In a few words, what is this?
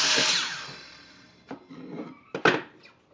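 miter saw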